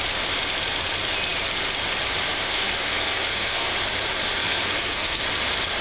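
Flight-deck noise of a Boeing 747-8 at takeoff thrust as it rotates off the runway: a steady, even rush of engine and airflow noise over a low rumble, with no change through the moment.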